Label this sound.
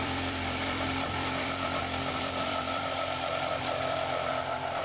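jigsaw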